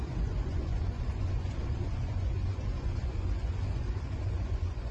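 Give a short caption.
Car driving through flood water in heavy rain, heard from inside the cabin: a steady low rumble of engine and road noise, with the hiss of tyres in standing water and rain hitting the windscreen.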